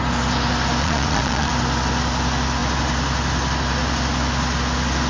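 Truck's diesel engine idling steadily at close range.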